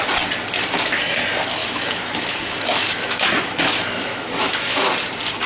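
Hands kneading a large batch of bread dough in an earthenware bowl: irregular soft slaps and thumps of the hand against the dough, with one louder knock about three and a half seconds in.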